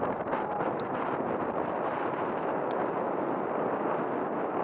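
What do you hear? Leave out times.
Strong wind buffeting the camera microphone.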